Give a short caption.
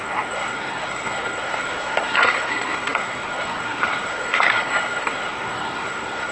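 A few short bird calls over a steady background hiss.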